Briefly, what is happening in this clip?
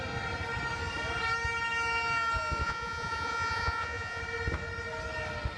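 Many toy party horns held on steady notes at once, over the thumps of a fireworks display and crowd voices.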